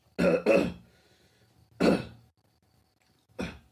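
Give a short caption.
A man coughing and clearing his throat.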